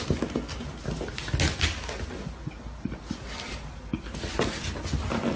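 Cat pawing and scratching at tissue paper and cardboard in a box: soft rustling and scratchy taps, with a few sharper knocks about a second in and again near the end.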